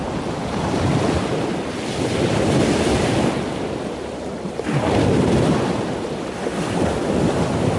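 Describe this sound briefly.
Ocean surf.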